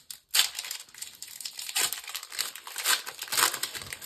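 Foil wrapper of a Pokémon TCG Brilliant Stars booster pack being crinkled and torn open, in a run of uneven crackling rustles starting about half a second in.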